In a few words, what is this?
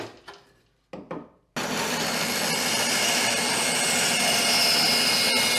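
woodworking tools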